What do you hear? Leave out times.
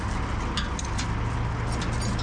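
A heavy truck engine running steadily, with scattered sharp knocks and clanks over it.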